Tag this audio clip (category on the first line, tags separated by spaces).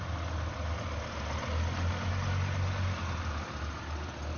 Sound effects > Vehicles
bus transportation